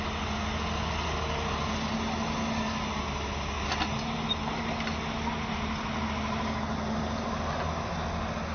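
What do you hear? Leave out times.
Diesel engines of a Doosan wheeled excavator loading soil into a tractor trolley and of a Massey Ferguson 385 tractor, running steadily, the engine note rising and falling as the excavator digs and swings.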